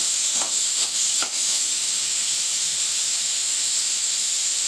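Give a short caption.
Crab pieces frying in hot oil in a steel kadai: a steady sizzle.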